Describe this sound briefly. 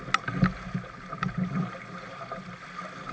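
Small sailboat crossing choppy water: a steady rushing of wind and water against the boat-mounted camera.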